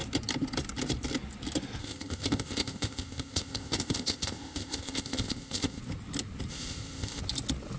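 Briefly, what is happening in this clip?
Irregular small clicks and rattles as a brake light stop switch is screwed by hand into its bracket above the brake pedal, with fingers knocking against plastic and wiring under the dashboard.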